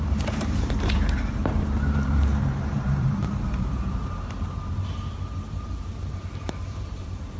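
Recording of a package of dead-stock photographic film being opened: a few small sharp clicks and crinkles over a low rumble, with a faint steady tone underneath. The sound is very subtle, likened to listening to your own eye blinking.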